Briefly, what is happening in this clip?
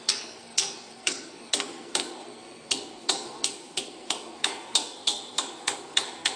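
Hammer tapping the tab of a locking disc, bending it up flat against a large hex lock nut to secure the nut.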